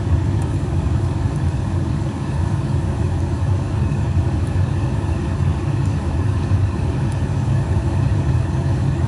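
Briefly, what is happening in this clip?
A poori deep-frying in hot oil in a steel saucepan, over a loud, steady low hum. A few light clicks come from the slotted spoon against the pan as the poori is turned.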